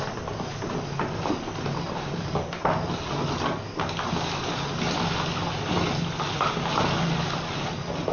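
Hand-operated plastic vegetable chopper being worked to chop tomatoes, its plastic parts knocking and rattling now and then over a steady low hum.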